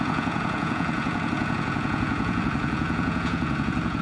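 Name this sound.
tractor engine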